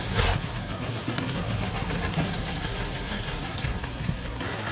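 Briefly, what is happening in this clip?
SAME Laser 110 tractor's diesel engine running under load as it drags logs over rough ground, its note shifting a few times.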